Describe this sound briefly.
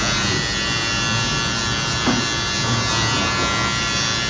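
Electric hair clippers running with a steady buzz.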